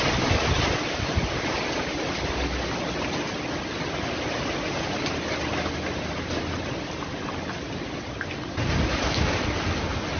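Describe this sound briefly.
Typhoon-force wind gusting through trees, leaves and branches thrashing, with the gusts buffeting the microphone.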